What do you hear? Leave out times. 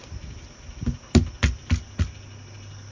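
Hands handling a plastic fashion doll: soft rustling and a couple of light clicks.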